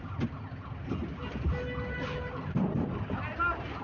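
Bus cabin noise: a steady low engine and road rumble with people's voices. A faint steady horn toot lasts about a second in the middle.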